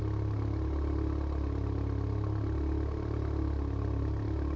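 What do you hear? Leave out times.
2014 Volkswagen Golf R's turbocharged 2.0-litre four-cylinder with a Remus exhaust cold-starting.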